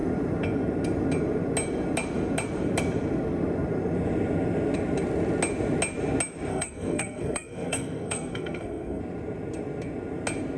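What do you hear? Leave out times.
Blacksmith's hand hammer striking steel on an anvil in quick runs of blows with short pauses between them, each strike ringing.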